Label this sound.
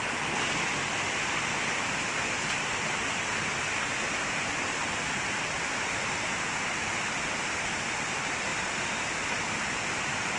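stream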